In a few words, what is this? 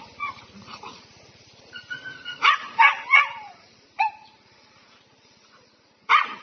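dog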